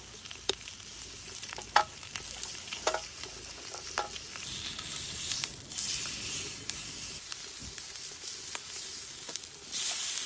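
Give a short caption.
Slices of pork belly sizzling in a frying pan over a wood-fired rocket stove, with scattered pops and clicks.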